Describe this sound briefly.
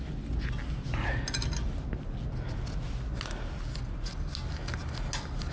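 A few sharp, separate light metallic clicks as small brake parts and a bolt are handled and fitted by hand on a car's rear brake assembly, over a low steady hum.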